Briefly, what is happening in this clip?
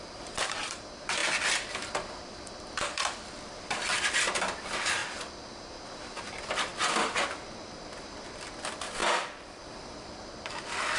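Spatula scraping cookies off a metal baking sheet, with scattered sharp clicks and taps as they are set down on a plate. The sound is an irregular mix of short scrapes and single clicks.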